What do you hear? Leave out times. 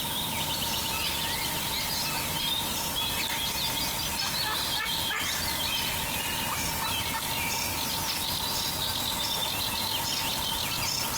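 A morning chorus of several songbirds singing overlapping trills and short repeated phrases, over a faint low rumble and a thin steady tone.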